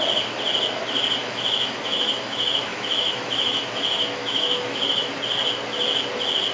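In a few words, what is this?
cricket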